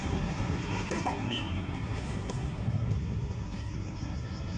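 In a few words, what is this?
traffic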